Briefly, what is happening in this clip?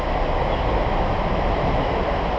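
Distant approaching train: a low rumble that grows slowly louder.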